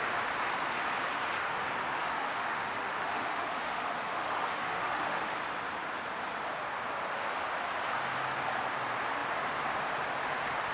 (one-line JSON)
{"title": "101 Freeway, downtown Los Angeles", "date": "2010-10-21 12:30:00", "description": "freeway, traffic, Los Angeles, auto, downtown", "latitude": "34.06", "longitude": "-118.24", "altitude": "92", "timezone": "America/Los_Angeles"}